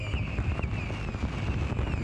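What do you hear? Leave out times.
Beehive fireworks barrage: swarms of small rockets firing at once, with a dense, unbroken crackle of pops and bangs under a steady shrill whizzing.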